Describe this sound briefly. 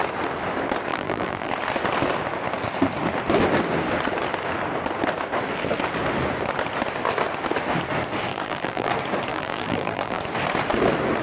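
Fireworks: many rockets and firecrackers bursting and crackling in quick, overlapping succession, with a few louder bangs.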